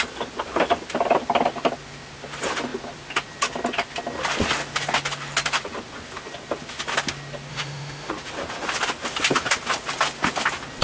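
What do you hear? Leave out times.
Light, irregular clicks and taps of hand work on a harpsichord's wooden register and its adjustment screws as they are turned one by one.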